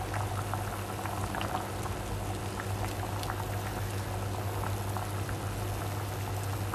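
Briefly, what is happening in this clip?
Stainless-steel pot of water at a rolling boil with sliced squash in it: steady bubbling and crackling, over a steady low hum.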